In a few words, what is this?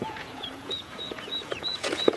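duckling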